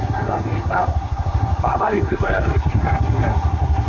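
Engine of a small vehicle running with a rapid, even firing beat, getting a little louder in the second half as the ride goes on. Voices talk over it.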